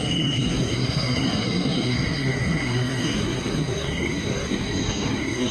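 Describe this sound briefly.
Bombardier R62A subway train running on the rails.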